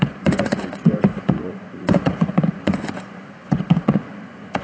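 Computer keyboard being typed on: quick runs of key clicks with short pauses between them.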